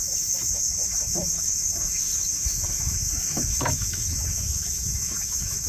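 A steady, high-pitched chorus of insects over a low rumble.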